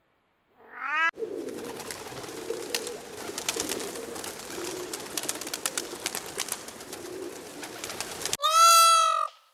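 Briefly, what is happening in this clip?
Domestic cat meowing over and over.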